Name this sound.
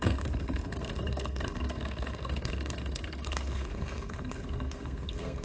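Stirling engine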